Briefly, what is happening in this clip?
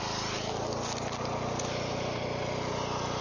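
Small petrol generator engine running steadily under load, with a constant droning note.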